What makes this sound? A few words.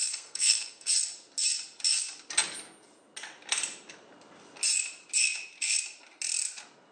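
ratchet wrench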